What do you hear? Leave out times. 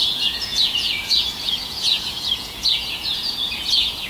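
A chorus of many small birds chirping continuously, a dense run of short, high chirps.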